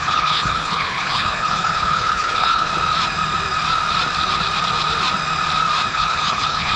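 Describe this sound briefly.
High-pitched whine of a toy RC monster truck's electric motor running at a steady speed across grass, over a low rumble with occasional clicks.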